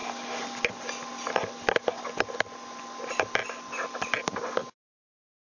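Camera handling noise: irregular knocks, clicks and rubbing as the camera is gripped and moved, over a steady faint hum. The sound cuts off abruptly about four and a half seconds in, as the recording stops.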